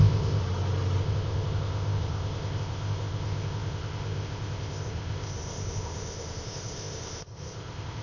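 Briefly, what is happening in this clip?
Infiniti V8 cold start: a brief crank.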